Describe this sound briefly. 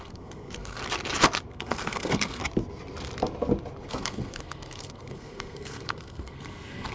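A cardboard trading-card hobby box being opened and its foil packs handled.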